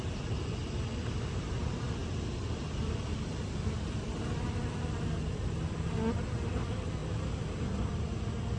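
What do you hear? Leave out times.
Many bees buzzing steadily as they forage on blooming sumac flowers.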